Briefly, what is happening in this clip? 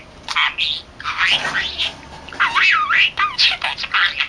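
Young budgerigar chattering: a quick run of squeaky, warbling chirps that swoop up and down in pitch.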